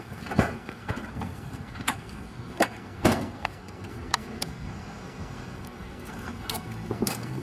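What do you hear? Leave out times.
Knocks and clunks around a minivan as a plastic Big Wheel tricycle is loaded into the rear hatch.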